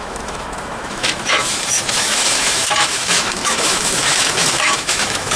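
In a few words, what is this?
paper wrapper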